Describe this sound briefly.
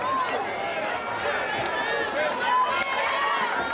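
High school football crowd in the stands: many voices yelling and calling out over one another.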